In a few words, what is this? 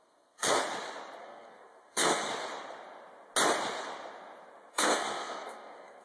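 rifle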